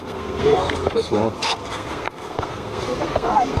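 Indistinct voices of people talking in the background, with a few light clicks and knocks.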